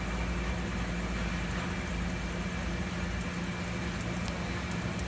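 Steady machine hum of a running wire EDM machine, a low drone with an even hiss over it and no distinct strikes or changes.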